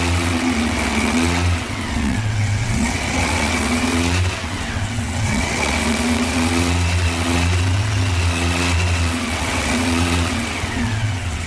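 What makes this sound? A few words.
car engine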